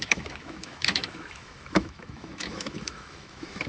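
Handling noises in a plastic fishing kayak: scattered clicks and light knocks against the hull and rubber landing net, with one sharper knock about two seconds in, as treble hooks are worked free of the net.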